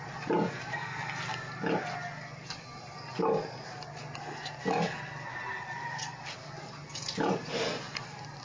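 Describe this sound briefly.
Sow grunting while nursing her piglets standing up.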